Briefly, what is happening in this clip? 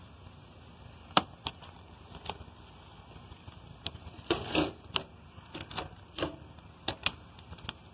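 Paper masking stencil being peeled off freshly sprayed paint: scattered crinkles and crackles of stiff paper.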